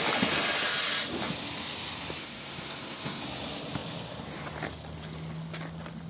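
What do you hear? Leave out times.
Loud hiss of water rushing through a fire supply hose as it charges from an opened hydrant into a fire engine's intake.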